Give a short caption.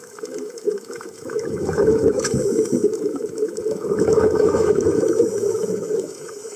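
Scuba diver's regulator breathing heard underwater.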